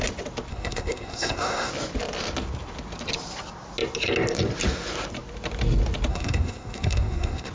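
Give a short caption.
Irregular metallic clicking from a ratchet wrench and cassette lockring tool as a SRAM cassette's lockring is tightened clockwise onto the freehub, the clicks coming in bunches with each stroke of the wrench.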